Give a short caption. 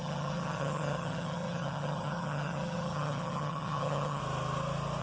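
Lawn mower engine fitted in a pickup truck, running steadily at a constant speed with a low hum.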